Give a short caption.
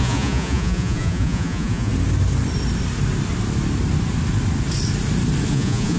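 Steady low rumble of road traffic.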